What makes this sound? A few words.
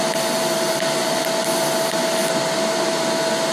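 TIG welder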